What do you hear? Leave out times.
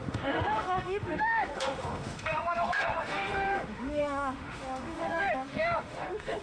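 Players calling out to each other across a soccer field: several distant shouting voices overlapping.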